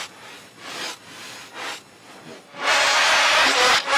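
Audio from the Angry German Kid video played backwards and layered at several pitches (the 'G-Major' effect). Soft rasping noises come first; just before three seconds in, a loud, harsh, sustained shriek begins.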